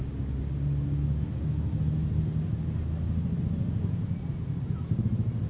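A steady low engine drone with a low hum-like pitch, rumbling without a break.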